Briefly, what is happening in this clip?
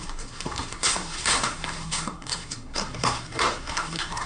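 Trading-card pack wrappers and packaging crinkling and tearing as packs are opened by hand, in irregular rustles and sharp crackles.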